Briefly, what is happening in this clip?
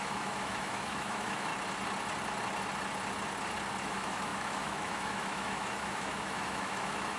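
Yuri Kogen Railway YR-1500 diesel railcars running at the platform with a steady engine note.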